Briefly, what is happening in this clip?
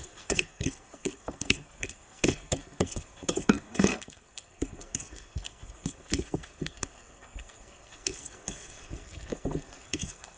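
Steel forks clinking and scraping on steel plates in quick, irregular clicks, mixed with noodles being slurped and chewed, during a chowmein eating race. A faint steady high whine runs underneath.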